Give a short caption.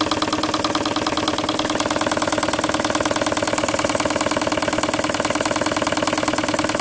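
Small model steam engine running steadily with rapid, even exhaust beats, its flywheel belt-driving a stepper motor used as a generator.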